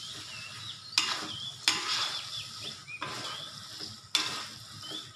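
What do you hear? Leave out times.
Tiger prawns sizzling in a thick chilli sauce in a metal wok.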